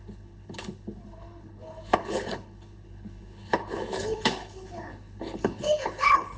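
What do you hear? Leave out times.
Chef's knife cutting through zucchini onto a cutting board: about half a dozen sharp knocks at an uneven pace as the blade hits the board. Children's voices in the background.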